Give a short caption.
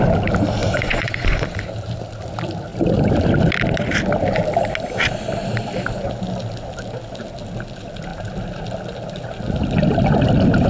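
Scuba diver breathing through a regulator underwater.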